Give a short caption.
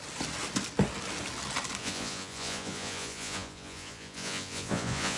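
Plastic wrapping crinkling and rustling as plastic-bagged handbags are handled and lifted out of a cardboard shipping box, with a few knocks.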